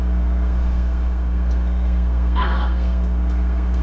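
Loud, steady low electrical hum in the recording's sound, a deep drone with a fainter higher tone above it, typical of mains hum picked up in the audio feed. A voice speaks briefly and faintly a little past halfway.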